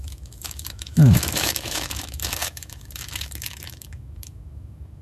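Plastic bag crinkling as it is handled, in short irregular rustles through the first three seconds or so. A man makes a brief murmur about a second in.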